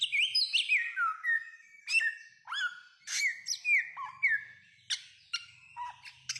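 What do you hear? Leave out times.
Bare-throated whistler (samyong) singing a rapid, varied run of loud whistled notes, many of them sliding sharply down in pitch.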